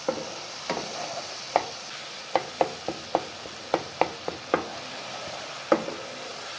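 Tomato-and-onion masala sizzling in oil in a ceramic-coated frying pan while a spatula stirs it, knocking and scraping against the pan in about a dozen sharp, irregular clicks over a steady sizzle. The tomatoes are being fried down until they soften.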